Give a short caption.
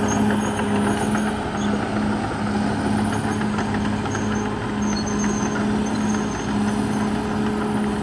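Caterpillar D6R XL bulldozer's diesel engine running steadily while the dozer works.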